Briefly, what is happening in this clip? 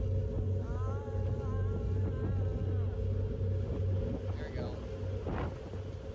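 A boat's engine runs with a steady low drone under indistinct voices.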